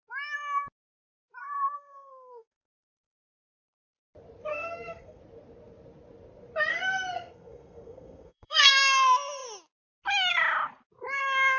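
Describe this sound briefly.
Domestic cats meowing.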